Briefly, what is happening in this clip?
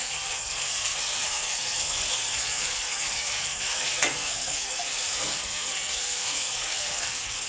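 Amaranth greens and minced meat sizzling in a nonstick wok with a steady hiss, while a spatula stirs and scrapes through them. A few short knocks of the spatula against the pan.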